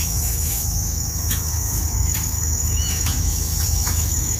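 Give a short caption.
Insects (crickets or similar) in a steady, high-pitched trill over a low wind-like rumble.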